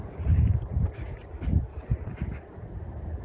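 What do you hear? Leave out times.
Wind buffeting the microphone in uneven low gusts, with scattered clicks and light rattles of dried acorns being scooped by hand from a wire crate.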